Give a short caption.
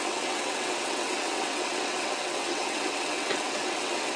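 Steady rushing hiss of a water softener in its regeneration (self-cleaning) cycle. A few sharp clicks and knocks come from screwdriver work on a horn strobe's metal mounting bracket and back box.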